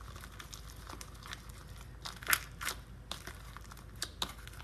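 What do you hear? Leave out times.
Homemade glue slime being kneaded and squeezed by hand in a plastic bowl: faint, irregular sticky clicks and pops.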